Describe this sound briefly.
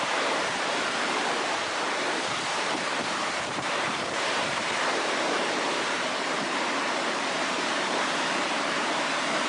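Heavy storm surf breaking continuously: a loud, steady rush of crashing waves with no let-up.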